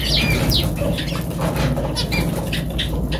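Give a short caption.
A flock of small aviary finches, among them Gouldian finches, fluttering their wings and pecking at seed held in a hand, with scattered short high chirps and calls throughout.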